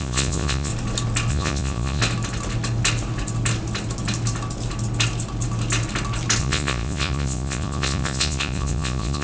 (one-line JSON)
{"title": "Moulins, Rue dEnghien, Snowmelt", "date": "2010-12-29 01:00:00", "description": "France, Auvergne, snowmelt, water", "latitude": "46.57", "longitude": "3.33", "altitude": "216", "timezone": "Europe/Paris"}